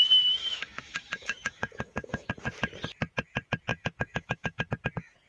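A high, steady whistle lasting about a second, then a fast, even run of knocks, about seven a second: the back of a hoe hammering a wooden stake into the ground.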